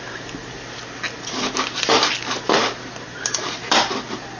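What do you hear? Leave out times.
Small clicks and taps of hands handling a bare flash-drive circuit board and plugging it into a USB adapter on a workbench.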